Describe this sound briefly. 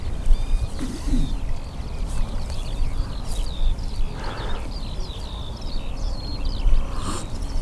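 Small songbird twittering continuously in quick high chirps, over low rumbling wind buffeting the microphone.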